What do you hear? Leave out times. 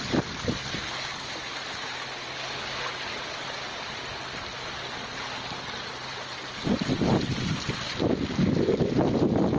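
Wind buffeting the microphone over water rushing and splashing past the hulls of a small sailing catamaran under way.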